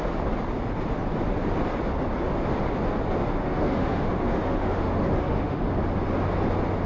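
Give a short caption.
Motorcycle engine running steadily while riding, mixed with wind rushing over the microphone.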